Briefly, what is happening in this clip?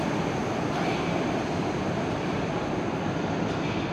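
An Oka 81-760/761 Moscow metro train pulling out of the station.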